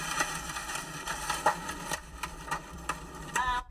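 Heavy rain and wind-driven debris pelting a moving car, heard from inside the cabin as the car drives through the hook echo of a tornadic supercell: a steady rush of rain, wind and road noise with irregular sharp hits on the body and glass. It cuts off just before the end.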